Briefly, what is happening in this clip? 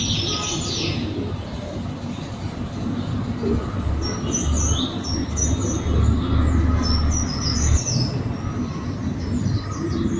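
Small birds chirping faintly.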